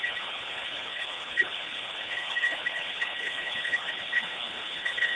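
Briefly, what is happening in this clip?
Heavy rain falling steadily, a dense hiss with many irregular sharp drop impacts.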